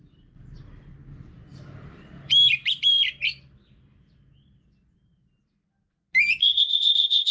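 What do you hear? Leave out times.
Orange-headed thrush singing.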